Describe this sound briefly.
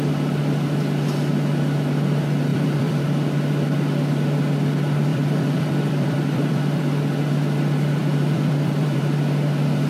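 Steady hum of a Boeing 737-800's air-conditioning and ventilation, heard inside the parked cabin before the engines start. It has one strong low steady tone.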